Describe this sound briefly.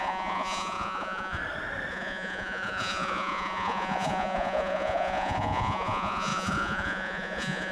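Emergency vehicle siren on a slow wail.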